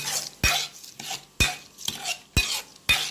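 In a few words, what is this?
spoon stirring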